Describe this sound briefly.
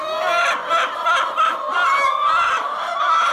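A flock of brown laying hens clucking and squawking loudly and without a break, many calls overlapping. Hens ready to lay have been making this racket for weeks, which the owner thinks may be anger at another hen sitting in their favourite nest, though he is not sure.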